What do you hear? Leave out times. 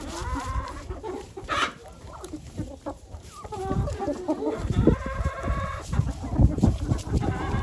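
Domestic chickens clucking and calling while feeding on scattered hay.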